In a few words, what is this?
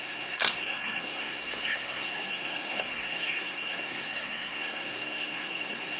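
insects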